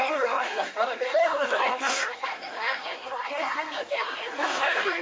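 A group of teenagers chattering, many voices overlapping at once so that no words come through clearly.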